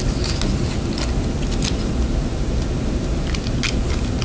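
Paper and repair tape handled by fingers: scattered short crackles and ticks as the tape is worked onto a torn book page and pressed down, over a steady low hum.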